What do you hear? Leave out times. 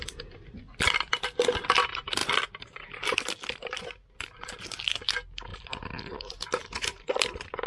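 Plastic wrapping crinkling and tearing, with light clicks and knocks from handling a trading-card tin as it is unwrapped and opened.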